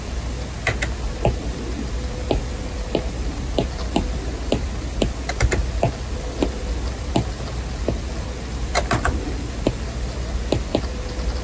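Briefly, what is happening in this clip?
Apple Pencil tip tapping against an iPad's glass screen.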